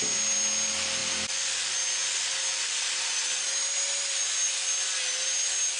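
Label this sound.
angle grinder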